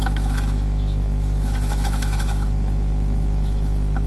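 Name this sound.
tit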